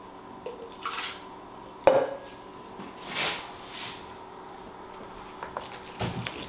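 Kitchen bowls, measuring cups and utensils being handled during cake-batter prep: a sharp knock about two seconds in is the loudest sound, with a few short swishes and small clinks around it.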